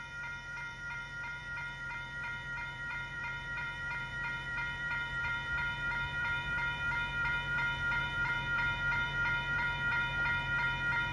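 Railroad grade-crossing warning bells ringing continuously in quick, even strokes, growing slowly louder, over a steady low rumble from the train on the crossing.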